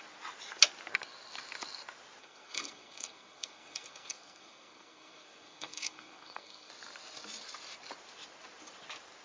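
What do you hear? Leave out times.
Light clicks and scrapes of kittens' claws and paws scrabbling over loose roof slates and old wood.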